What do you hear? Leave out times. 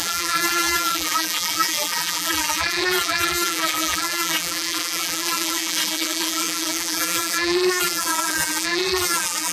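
Small straight grinder with an abrasive disc grinding down the head of a steel rivet on the MG F/TF front lower ball joint, to free the joint. The motor's whine dips in pitch again and again as the disc is pressed on and eased off, with a few brief let-offs.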